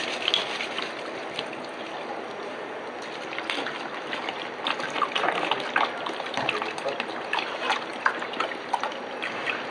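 Red wine poured from bottles into a stainless-steel hotel pan of diced venison and vegetables, a steady splashing pour with scattered short clicks.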